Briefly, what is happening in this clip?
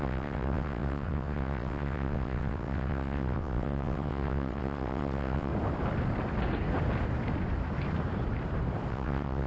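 Wind buffeting a GoPro's microphone at cycling speed: a steady, loud rushing noise.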